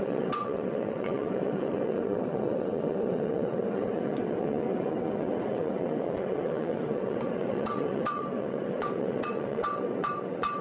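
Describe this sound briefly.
Hand hammer striking a glowing 4140 steel hammer head on an anvil, each blow a sharp strike with a short ringing ping. Two single blows come first; after a pause, irregular runs of blows follow. A steady droning noise runs underneath throughout.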